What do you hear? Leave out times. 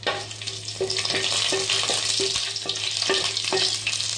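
Whole spices (bay leaves, cinnamon, cardamom, fennel) sizzling in hot oil and ghee in a stainless steel pot.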